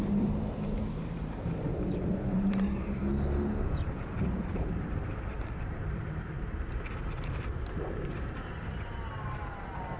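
Road traffic: cars passing close by on a multi-lane road, a steady engine-and-tyre hum, with a falling whine near the end.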